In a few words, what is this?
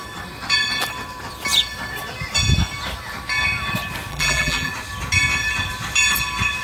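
locomotive bell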